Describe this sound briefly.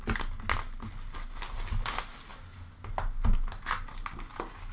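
A hockey card box and its foil card packs being torn open by hand: crinkling and tearing wrapper with light clicks and taps of handling.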